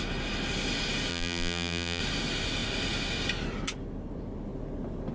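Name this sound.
lighter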